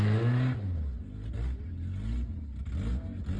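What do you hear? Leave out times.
Rock-crawler buggy engine revving up and down in repeated short bursts while it climbs over boulders, loudest just after it starts.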